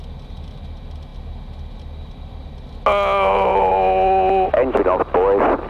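Light aircraft engine idling with a low steady hum. About two and a half seconds in, a person lets out one long, slightly falling groan of dismay at the crash, followed by a few broken words.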